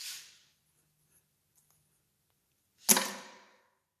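Matches being struck to light candles. A soft, brief hiss comes at the start, then a sharper, louder strike about three seconds in that flares and fades over most of a second.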